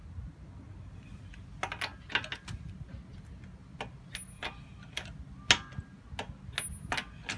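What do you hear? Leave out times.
Irregular metallic clicks and clinks of wheel lug nuts being spun onto their studs by hand with a loose socket. One click late on is much louder than the rest.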